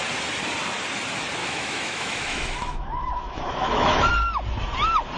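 Landslide of rock and debris down a mountainside: a steady rushing noise. About two and a half seconds in it cuts to a low rumble with people crying out in short rising-and-falling shouts.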